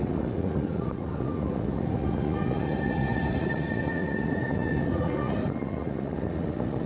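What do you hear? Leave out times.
Steady road and engine rumble heard inside a moving car's cabin.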